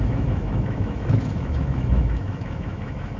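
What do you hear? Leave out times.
1998 Hummer H1's 6.5-litre turbo-diesel V8 running at low speed and about 1,200 rpm, heard from inside the cab.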